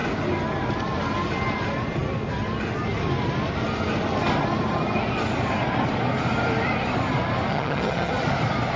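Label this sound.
roller coaster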